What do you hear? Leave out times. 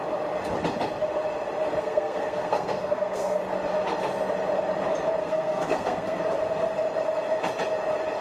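SKR500-series diesel railcar under way, heard from inside the car.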